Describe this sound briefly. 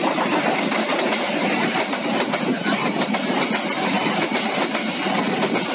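Passenger train coaches passing at speed: a steady loud rush of steel wheels on the rails, with repeated clickety-clack clicks as the wheels cross the rail joints.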